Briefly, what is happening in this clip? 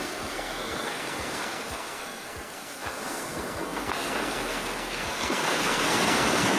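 Mediterranean surf breaking on a sandy beach.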